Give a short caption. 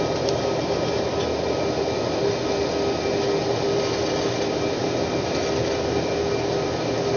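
Boeing 737 jet engines at takeoff power as the airliner rolls down the runway: a steady rush of noise with a held whine.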